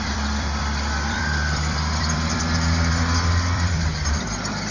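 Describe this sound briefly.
Engine of a Joyner side-by-side running under way, a steady low drone.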